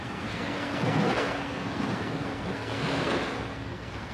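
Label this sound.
ocean waves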